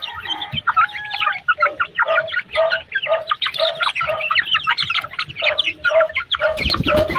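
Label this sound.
chicken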